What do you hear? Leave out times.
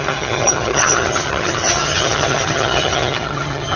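Small crawler bulldozer working.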